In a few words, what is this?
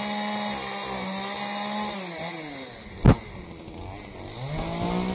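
chainsaw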